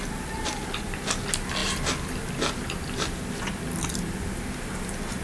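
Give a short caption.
Close-miked eating: biting and chewing a mouthful of pan-fried noodles and vegetables, with many short crunches and mouth clicks through the whole stretch.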